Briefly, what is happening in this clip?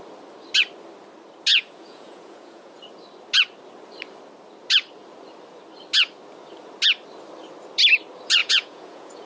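House sparrow chirping.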